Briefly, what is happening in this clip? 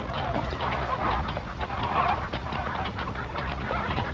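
Geese honking: many short, overlapping calls from a flock.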